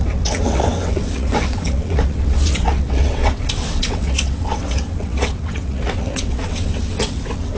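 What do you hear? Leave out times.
Close-up mukbang eating of janchi guksu noodle soup and kimchi: chewing and mouth sounds, with scattered crunches and short clicks and scrapes of utensils on bowls.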